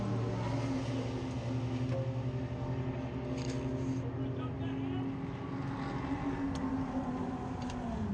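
Race car's engine idling steadily, heard from inside the cockpit, with a few sharp clicks and a short rustle about four seconds in as something brushes the in-car camera.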